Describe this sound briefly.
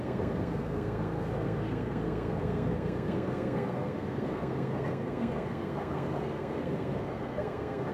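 Cabin noise of a New Flyer XN60 articulated natural-gas bus under way: steady engine and road rumble with a steady drivetrain hum, and voices in the background.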